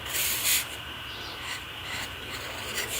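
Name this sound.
pencil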